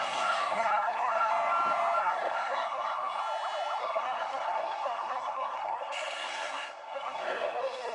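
Several emergency-vehicle sirens sounding together, wailing up and down and then warbling in a fast yelp. They dip briefly about seven seconds in, new rising wails start, and a few sharp clicks come near the end.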